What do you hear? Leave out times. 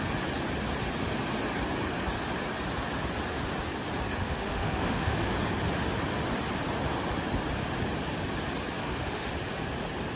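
Lake Michigan waves breaking and washing up onto a sandy beach: a steady, unbroken rush of surf.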